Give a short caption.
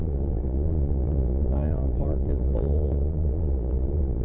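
Class C motorhome's engine and road rumble heard from inside the cab while driving along the highway.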